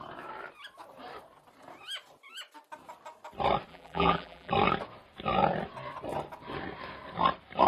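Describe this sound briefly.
Domestic pigs grunting.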